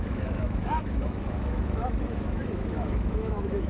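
Candy floss machine running: a steady low mechanical hum, with faint voices over it.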